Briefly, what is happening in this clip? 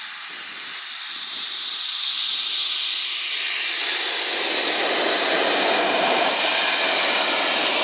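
Twin JetCentral Super Eagle model turbine engines of a large RC F-4 Phantom running as it taxis, a high whine gliding up and down in pitch with the throttle.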